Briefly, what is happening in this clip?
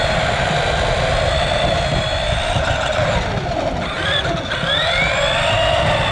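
Radio-controlled car's motor, heard from a camera mounted on the car, whining up and down in pitch again and again as it speeds up and slows, over a rumble from the wheels on the pavement.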